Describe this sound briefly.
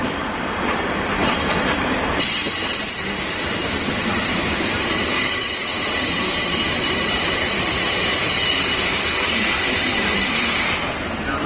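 Steel wheels of a steam locomotive squealing on tight curved track as it eases slowly through the station pointwork. A low rumble and clatter of wheels over the rail joints comes first.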